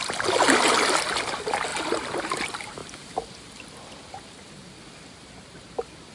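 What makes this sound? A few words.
water splashing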